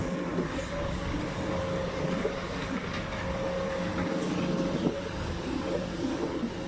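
Tracked hydraulic demolition excavators running: a steady diesel engine drone with a held hydraulic whine, broken by a few sharp knocks as the grab works the rubble and brickwork.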